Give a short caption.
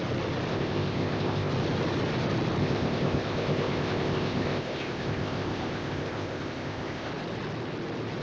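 Radial piston engines of B-17 Flying Fortress bombers running on the ground in a steady drone as the planes taxi.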